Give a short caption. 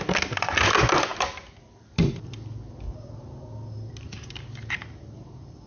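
Hands handling a small plastic handheld fan and its battery.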